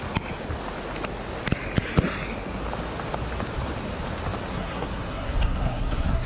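Muddy flash-flood water rushing down a rocky wadi channel in heavy rain: a steady rushing noise with scattered sharp ticks, likely raindrops striking the camera. A low rumble builds near the end, and the sound cuts out for an instant shortly before it ends.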